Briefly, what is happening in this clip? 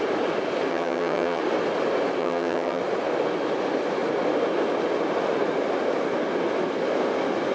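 Container freight train on flat wagons rolling past close by: a steady, continuous rolling noise of steel wheels on rail.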